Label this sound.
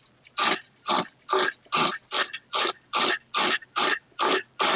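sewing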